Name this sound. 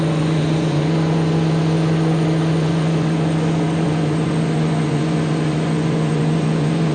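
truck engine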